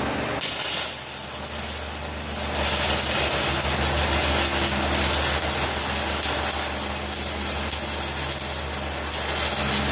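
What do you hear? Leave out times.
Arc welding on the steel pin sleeve of a tractor grader blade frame: a steady crackling sizzle of the arc.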